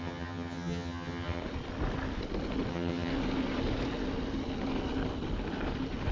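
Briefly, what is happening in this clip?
Steady wind rush on a GoPro microphone with tyre rumble from a mountain bike riding a dirt trail.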